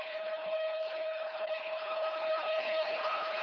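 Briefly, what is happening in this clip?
Pesa Elf electric multiple unit pulling in along the platform, its traction motors giving a steady electric whine over the rumble of the train, growing louder as it approaches.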